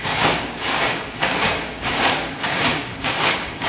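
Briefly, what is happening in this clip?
Dry wall putty powder being tipped and shaken out of its bag into a bucket of water.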